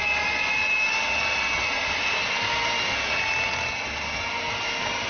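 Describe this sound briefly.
Philips electric hand mixer running at low speed, a steady motor whine. Its beaters churn thick choux pastry dough with eggs and scrape against a stainless steel bowl.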